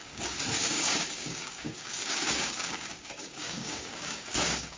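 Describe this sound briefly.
Gift-wrapping paper being torn and crumpled off a cardboard box, in several rustling tears.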